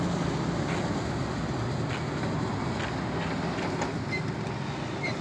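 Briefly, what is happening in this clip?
Portable drum concrete mixer running, the wet mix churning in its turning drum.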